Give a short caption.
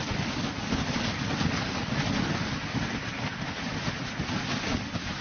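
A large flock of domestic ducks quacking together in a dense, continuous chorus, with wind buffeting the microphone.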